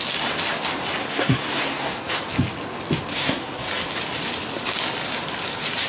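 Soft, irregular rustling and scuffling of a small kitten playing on carpet, pouncing and batting at a hand and a toy, with a few faint low knocks.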